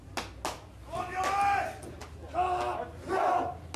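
Two sharp slaps, then three loud shouted calls from a four-man bobsled crew at the start, the last one the loudest, as the crew readies to push off.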